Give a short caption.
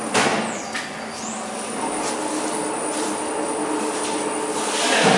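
Steady machinery hum in a workshop, holding a few constant tones.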